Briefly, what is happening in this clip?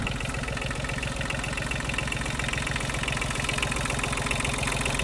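1985 Kubota KH35 Bullpet mini excavator's diesel engine idling steadily.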